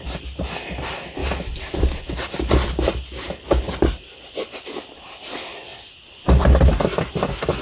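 Soft rubbing, scuffing and tapping from an applicator pad working conditioner into a full-grain leather Red Wing boot and from the hands turning the boot. A louder single thump of the boot being handled comes about two-thirds of the way through.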